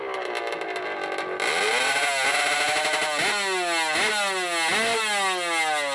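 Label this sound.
motorcycle engine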